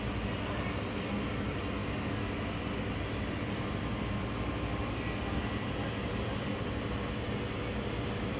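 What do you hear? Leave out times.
Commercial kitchen machinery running with a steady low drone and several held tones.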